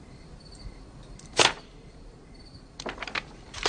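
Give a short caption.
Crickets chirping faintly and repeatedly.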